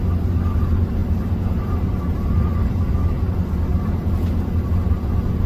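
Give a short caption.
Steady low engine and road drone inside a vehicle cruising at highway speed, with a faint wavering whine over it.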